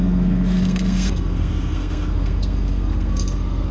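Excavator engine running steadily under load, with a short hiss just before its note changes about a second in.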